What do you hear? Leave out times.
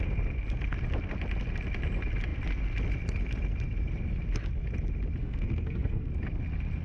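Wheeled dog rig rolling fast over a leaf-strewn dirt path behind two running dogs, with wind buffeting the microphone. It makes a steady rumble with scattered small clicks and a thin, steady high whine.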